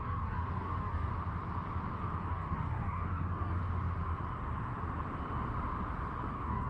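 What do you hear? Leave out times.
Steady outdoor background noise, a continuous low rumble under a hiss.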